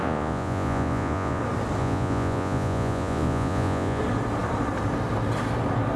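Steady hum and rush of ventilation machinery in a commercial kitchen, with a faint tick near the end.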